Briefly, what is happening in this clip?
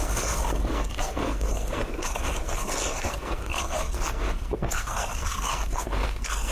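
Close-up crunching and chewing of mouthfuls of shaved ice: a dense, continuous crackle of ice grains breaking between the teeth, picked up by a clip-on microphone.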